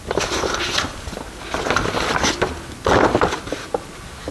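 Rustling and handling noise as small handmade gift items are picked up and moved about: three bursts of rustling, the loudest a little after two and a half seconds in, then a few light clicks.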